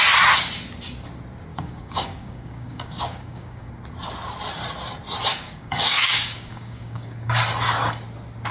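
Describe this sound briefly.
A hand-held block scraped across a stretched canvas, spreading paint for an underpainting.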